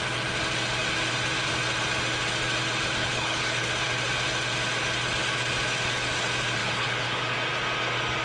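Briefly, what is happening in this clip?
Grizzly G0776 gunsmithing lathe running, its spindle and chuck spinning at a steady speed with a steady whine.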